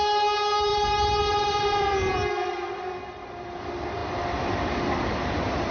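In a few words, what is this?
train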